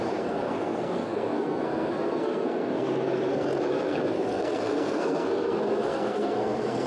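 Hobby Stock dirt-track race cars' engines running at speed as the leaders lap the track, a steady engine noise that swells slightly near the end.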